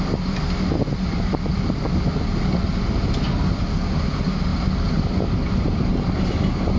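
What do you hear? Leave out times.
Diesel engine of a mobile crane running steadily while hoisting a steel frame, with wind noise on the microphone.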